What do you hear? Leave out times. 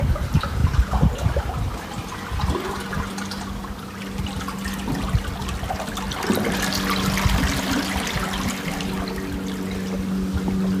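Water surging and sloshing against the rock walls of the Devils Hole pool, earthquake-driven seiche waves bouncing back and forth in the narrow chasm.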